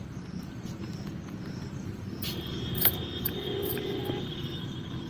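Wooden rolling pin rolling out roti dough on a marble rolling board: a faint low rumble with a sharp knock about two and a half seconds in. High insect chirping pulses steadily behind it, and a thin steady whine joins about two and a half seconds in.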